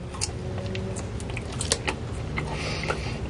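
A person biting into and chewing a mini beef stick, with scattered faint clicks of the mouth and jaw.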